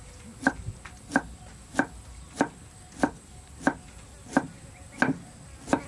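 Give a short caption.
Steel cleaver chopping through boiled bamboo shoot onto a thick round wooden chopping block.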